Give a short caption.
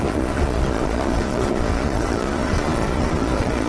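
Passenger train running at speed, heard from an open coach window: wheels clicking over the rail joints over a steady rumble.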